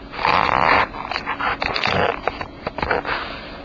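Handling noise from an opened metal power-supply case held in the hand: a few light clicks and knocks. There are two short rushes of noise, one about half a second in and one about two seconds in.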